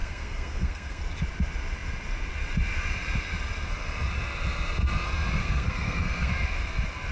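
Wind buffeting the microphone with a steady low rumble and scattered bumps, the loudest about four and a half seconds in, over the faint, distant drone of snowmobile engines that swells a little midway through.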